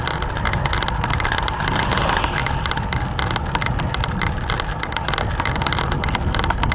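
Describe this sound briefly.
Road bicycle being ridden uphill on asphalt, picked up by a camera mounted on the rider or bike: steady tyre and wind noise with many small rattling ticks.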